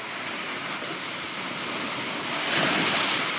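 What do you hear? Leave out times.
Small Black Sea waves breaking and washing up onto a sandy beach.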